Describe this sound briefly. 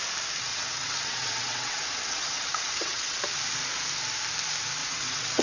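Sliced vegetables sizzling in oil and margarine in a frying pan, turned with a spatula that scrapes against the pan.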